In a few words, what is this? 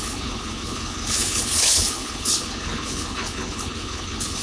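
palm fronds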